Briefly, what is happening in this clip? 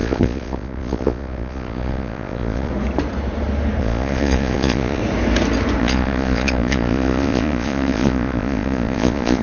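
A motor vehicle's steady running rumble with scattered clicks and rattles.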